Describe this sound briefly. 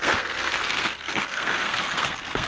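Zip-top plastic bags of action figures crinkling and rustling as a hand rummages through them in a plastic storage bin, with scattered clicks and knocks.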